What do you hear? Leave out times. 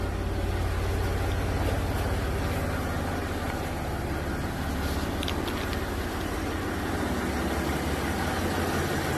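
2011 Jaguar XF's 3.0-litre V6 engine idling steadily, a constant low rumble.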